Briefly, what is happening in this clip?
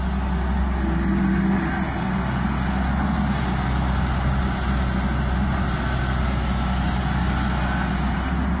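Tata Hitachi tracked excavator's diesel engine running steadily, with a few sharp knocks.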